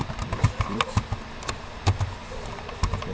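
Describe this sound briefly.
Irregular keystrokes on a computer keyboard as a command is typed, over a low, uneven background rumble.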